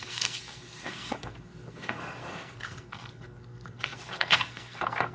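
Paper brochure being slid out of a plastic page protector and unfolded: an irregular crinkly rustling of paper and plastic sleeve, loudest about four and a half seconds in.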